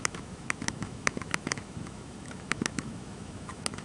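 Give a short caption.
Keys of a BlackBerry Curve's QWERTY keyboard clicking as a text message is typed.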